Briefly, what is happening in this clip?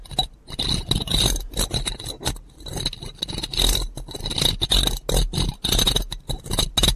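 Close-miked ASMR scratching: fast, irregular scraping strokes that follow one another almost without a break.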